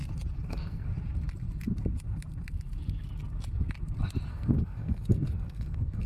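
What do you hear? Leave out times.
Close-up eating sounds: shellfish shells being cracked and pulled apart by hand, and the meat sucked and chewed, with many crisp clicks and wet crackles over a steady low rumble.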